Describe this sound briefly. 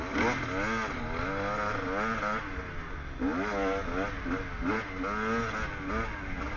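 Dirt bike engine heard from on board, revving up and down repeatedly as the bike rides along a dirt trail.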